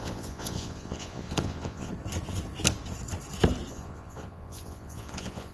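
Plastic parts of a BMW i3 charging socket and lock assembly being handled and fitted by hand: a few sharp clicks and taps over light handling noise, the loudest a little past halfway.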